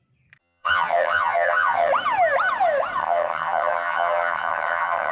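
Police car siren sounding in repeated falling sweeps that quicken from about two to about four a second. It starts suddenly about half a second in and cuts off near the end.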